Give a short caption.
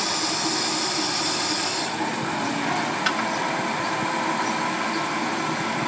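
Hyster forklift engine running while its hydraulics work a Cascade rotating clamp: the engine note rises and falls as the clamp is rotated and opened. Two stretches of steady hiss and a few sharp clicks sound over the engine.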